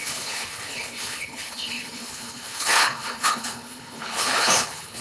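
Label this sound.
plastic bag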